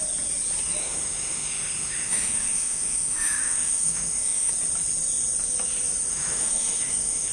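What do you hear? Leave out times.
Steady high-pitched chirring of insects, with a few faint, short bird calls scattered through it.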